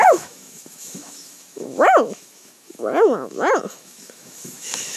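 A small dog yipping: four short high yips, each rising and then falling in pitch, with the last two close together.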